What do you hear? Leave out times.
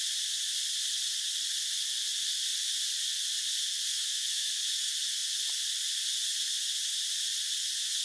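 Steady high-pitched insect chorus droning without a break in the forest.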